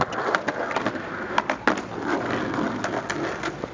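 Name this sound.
skateboard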